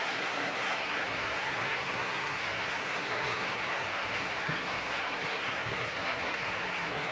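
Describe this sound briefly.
Opera house audience applauding.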